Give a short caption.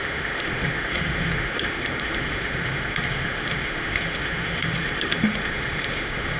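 Steady muffled hiss of a GoPro recording underwater inside its sealed housing.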